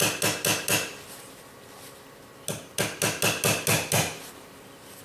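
Small hammer tapping a pin into an airsoft rifle's metal receiver through a paper towel: light, sharp taps about four a second, in two runs, about five in the first second, then after a pause of nearly two seconds about seven more.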